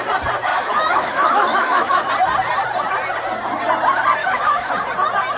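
Children giggling and snickering, continuous laughter with no clear words.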